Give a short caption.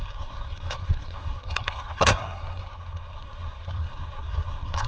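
Mountain bike ridden over rough trail.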